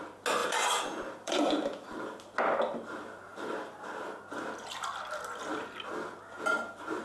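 Steel mugs and a glass jug clinking as they are handled on a kitchen counter: three sharp clinks about a second apart, another near the end, with liquid being poured in between.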